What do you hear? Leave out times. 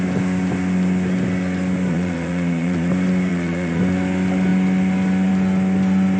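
Outboard motor pushing a fibreglass longboat, running steadily with an even drone.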